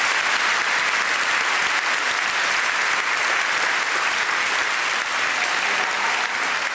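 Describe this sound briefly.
Audience applauding steadily.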